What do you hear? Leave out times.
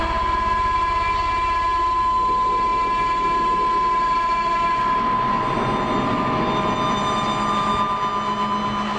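Dark ambient noise drone: a loud, dense wall of sustained tones and hiss that cuts in abruptly.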